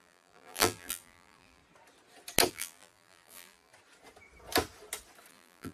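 A few sharp clicks and knocks, mostly in close pairs, from work on a vapor-barrier sheet and wooden panels over a faint background.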